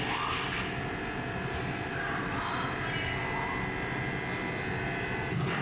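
Lipstick filling machine line running: a steady mechanical hum with several faint steady whining tones from the conveyor and its drives. A single loud clunk comes about five and a half seconds in.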